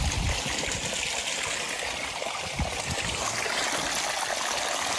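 Small trickle of water running and splashing steadily over a low step into a shallow pool, with a couple of soft low thumps.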